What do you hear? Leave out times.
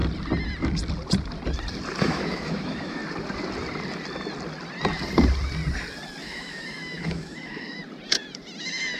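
Sea water sloshing around a fishing kayak.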